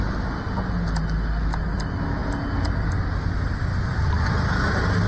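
Motors of a Cinelog35 cinewhoop FPV drone, armed and idling on the ground: a steady low hum that swells louder near the end as the throttle comes up.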